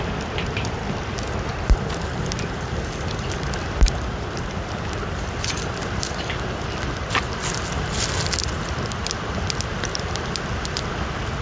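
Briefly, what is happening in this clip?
Steady rush of a flowing stream under a crackling wood campfire, with sharp clicks and clinks as a steel wok is handled on a tripod over the fire.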